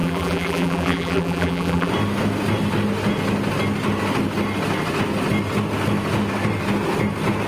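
A street drum troupe beating together in a dense, loud, continuous rhythm: a giant bowl-shaped kettle drum struck with sticks and several cylindrical drums played with two sticks each, over a steady low drone.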